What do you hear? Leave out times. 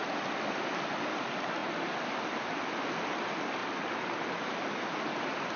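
Rushing mountain stream: water tumbling over rocks close by, a steady, even rush of noise throughout.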